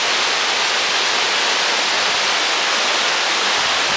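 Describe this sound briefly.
Waterfall cascading down stepped rock: a steady, even rush of falling water.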